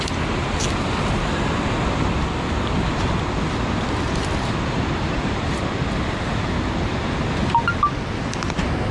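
Steady low rumble of wind buffeting the microphone on an open rocky shore, with surf behind it. A few light clicks about half a second in and again near the end.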